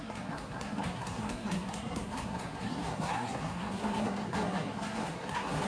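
Marker scratching on a whiteboard as a short line of words is written, over a steady low mechanical hum.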